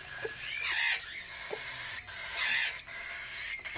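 Young hand-fed parrots chirping: short arched calls about a second in and again past the middle, with a few light knocks.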